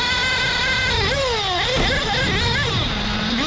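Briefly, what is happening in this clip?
A 1/8-scale R/C off-road buggy's motor heard from on board, its pitch swooping up and down again and again as it accelerates and brakes through the corners of a dirt track. Constant rushing noise from the tyres and dirt runs underneath.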